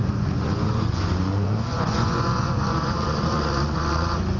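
Demolition derby car's engine running loud and hard, picked up right over the engine by a hood-mounted camera, with a higher engine note coming in about two seconds in.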